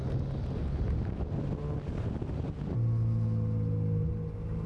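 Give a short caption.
BMW 323ti Compact rally car's 2.5-litre straight-six running at low, fairly steady revs while the car rolls slowly, heard from onboard.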